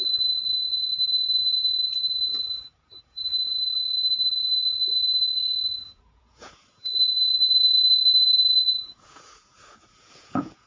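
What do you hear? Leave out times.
Piezo buzzer of an animal-alerting sensor model giving three long, steady, high-pitched beeps with short gaps: the alarm signalling that the sensor has detected movement.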